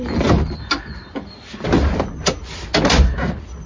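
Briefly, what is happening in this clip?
Van front seat on a swivel plate being turned and jiggled round, giving irregular clunks and knocks.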